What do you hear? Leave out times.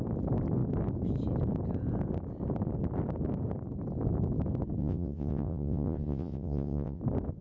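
Strong wind buffeting the camera microphone.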